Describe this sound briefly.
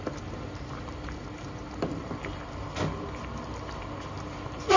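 Water boiling with penne pasta in a pot, bubbling steadily.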